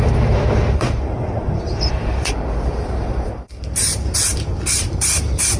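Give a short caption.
Aerosol spray paint can hissing in many short bursts as metal parts are painted, over a steady low rumble.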